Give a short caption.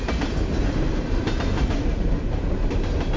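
Freight train cars, mostly tank cars and covered hoppers, rolling past at steady speed: a continuous rumble with frequent clicks and knocks of the wheels over the rail joints.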